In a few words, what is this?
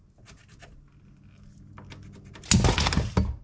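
trim router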